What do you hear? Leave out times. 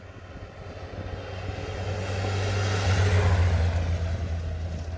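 A touring motorcycle riding past.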